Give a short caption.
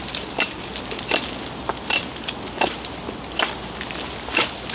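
Small axe chopping the side twigs and stubs off a thin green sapling pole.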